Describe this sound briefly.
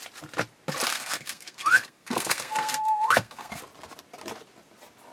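Crinkling and rustling of foil card packs and cardboard as a hobby box of 2012 Topps Platinum football cards is emptied and its silver foil packs are handled and stacked.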